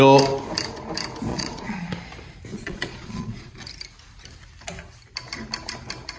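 Yamata FY-335A walking foot cylinder bed industrial sewing machine stitching slowly through many thick layers of fabric, a regular click with each stitch at about three a second over a faint motor whine. The stitching slows and stops partway through, with a few light clicks near the end.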